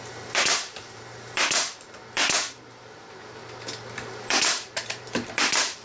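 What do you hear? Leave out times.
Pneumatic staple gun firing staples into pine spacer strips on a wooden bat house.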